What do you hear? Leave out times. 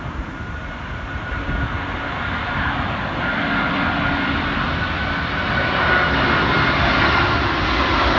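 Rolls-Royce Trent XWB turbofans of an Airbus A350-1000 on approach with its landing gear down, passing low overhead.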